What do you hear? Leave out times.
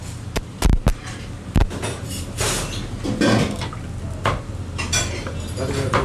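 Porcelain plates and metal utensils clinking and clattering as a cook works the serving counter, with the meat on a wooden carving board.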